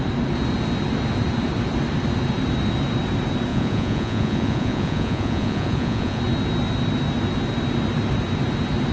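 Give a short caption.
Steady low rumble of a jet airplane in the distance, holding an even level, with a thin steady high whine above it.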